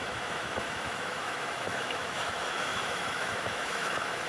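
Steady rushing of whitewater rapids, an even hiss of churning river water around the raft.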